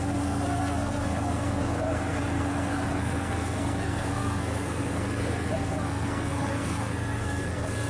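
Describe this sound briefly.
Steady low drone of a running engine, with distant voices of people talking over it.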